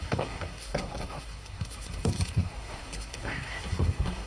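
Handling noise on a handheld camera's built-in microphone: irregular clicks, rubs and low thumps as fingers work the camera, with heavier thumps about two and four seconds in.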